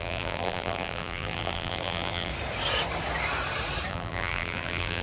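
Electric radio-controlled buggies racing on a dirt track, their motors whining up and down in pitch over a steady hiss of outdoor background noise.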